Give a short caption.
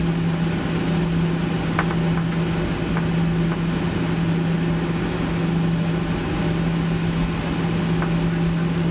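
Boeing 737-800 cabin during taxi: its CFM56 engines at idle, heard as a steady low drone with a constant hum above it, unchanging throughout.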